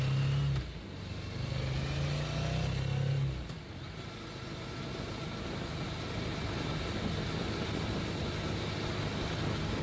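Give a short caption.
Honda CTX700N's 670 cc parallel-twin engine pulling the motorcycle up through the gears.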